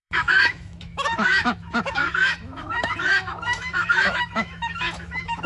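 A flock of chickens and ducks calling over one another, many short overlapping calls.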